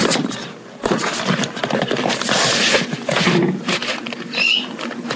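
Handling noise from a camera held right against the microphone: rubbing, scraping and irregular clicks and knocks, with a brief high squeak about four and a half seconds in.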